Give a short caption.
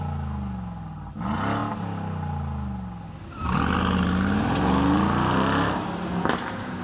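Mercedes-AMG G63's V8 exhaust, fitted with a custom muffler and Brabus tips, revved again and again.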